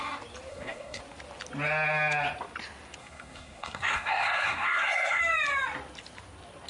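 A rooster crowing: two shorter calls, then a long loud crow about halfway through that falls in pitch at its end.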